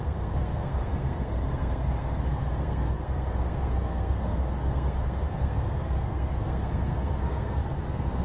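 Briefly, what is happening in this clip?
Steady flight-deck noise of an Airbus A320 in descent.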